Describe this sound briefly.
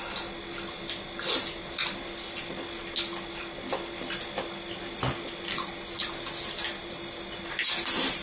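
A person eating chicken feet close to the microphone: scattered short smacks and clicks of chewing.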